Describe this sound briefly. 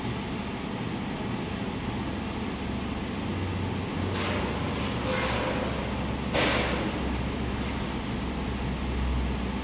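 Two-colour UV-curing screen printing machine with servo drives running: a steady mechanical hum.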